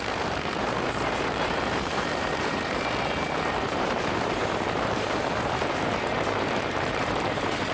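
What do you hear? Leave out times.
Norton Commando Mk III Interstate's 828 cc parallel-twin engine running steadily at road speed, recorded onboard the moving motorcycle and mixed with a constant rush of wind and road noise.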